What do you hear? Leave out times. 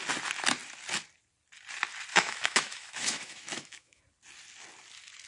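Bubble wrap crinkling and crackling in bouts as it is pulled and unwrapped by hand, with packing tape being peeled off; a few sharp crackles stand out.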